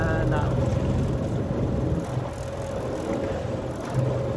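Small fishing boat's motor running steadily with wind and water noise, getting somewhat quieter from about two seconds in.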